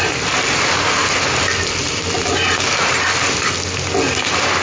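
Stuffed paratha sizzling steadily in oil on a flat tawa, with a couple of light clicks about one and three seconds in.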